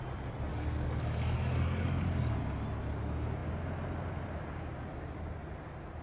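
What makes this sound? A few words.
jet engine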